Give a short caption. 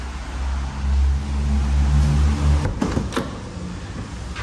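Doors of a Land Rover Defender being opened and people climbing into the cab: a low rumbling shuffle of bodies and cab panels.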